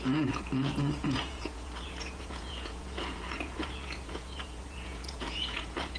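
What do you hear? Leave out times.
Close-miked chewing of oven-fried breaded shrimp and salad: a steady run of small crisp crunches.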